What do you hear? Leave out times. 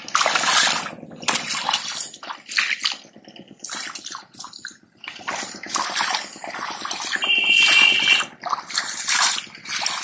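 Shallow muddy water splashing and sloshing in irregular bursts as a person wades and pulls at clumps of water weed by hand.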